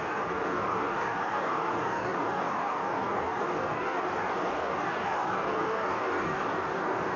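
Steady engine and road noise of a passenger van driving, heard inside its cabin.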